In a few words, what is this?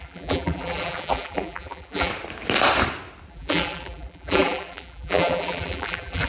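slime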